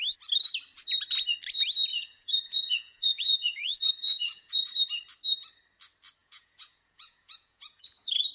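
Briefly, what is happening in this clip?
A sikatan emas, a Ficedula flycatcher, singing long runs of rapid, high chirping notes, with a few short pauses between the runs.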